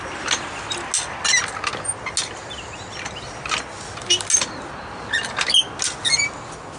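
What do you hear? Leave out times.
Hi-lift farm jack with a homemade splitter wedge forcing apart a wet red oak log: scattered sharp clacks from the jack's ratchet and cracks of the wood giving way as split pieces drop off.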